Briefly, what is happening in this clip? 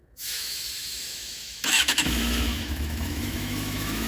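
Honda CBF600N's inline-four engine being started. After a few faint clicks and a short whir.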